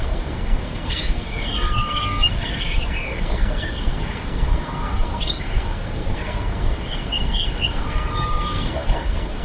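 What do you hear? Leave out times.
Wild birds of the South African bush calling.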